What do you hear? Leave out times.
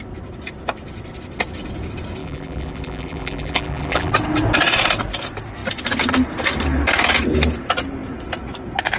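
A spoon stirring and scraping chopped nuts in a stainless steel bowl, with four short, loud scrapes spread through the stretch.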